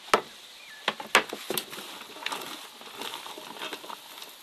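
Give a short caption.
Irregular knocks and taps.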